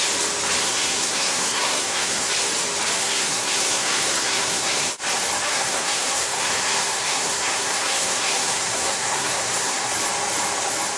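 Norpak HSi servo-driven high-speed envelope inserter running at production speed: a rapid, even mechanical clatter over a steady hum, breaking off for an instant about five seconds in.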